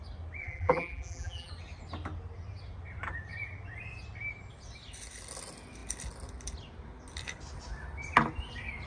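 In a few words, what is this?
stone scrubbing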